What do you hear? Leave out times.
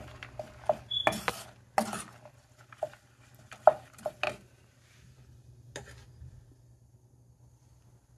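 A spatula stirring and scraping a thick fruit-cake batter against the side of a metal pot: scattered scrapes and knocks.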